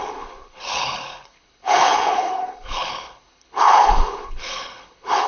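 A man taking about three deep breaths, in and out, each one plainly audible. He is demonstrating abdominal (belly) breathing, inflating the abdomen as he breathes in.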